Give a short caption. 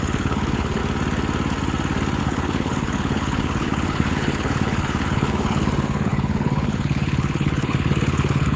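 Small gas engine on a Woodland Mills HM122 portable bandsaw mill running steadily.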